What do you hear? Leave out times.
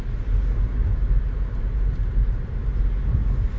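Road and engine noise heard inside a moving car's cabin: a steady low rumble, with a few brief louder moments.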